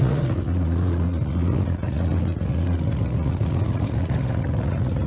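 Loud engine running, rising and falling in pitch once just after the start, then settling into a steady rumble.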